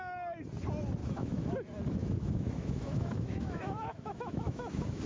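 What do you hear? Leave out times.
Steady rushing noise of wind on the microphone and snow tubes sliding fast over snow during a downhill run.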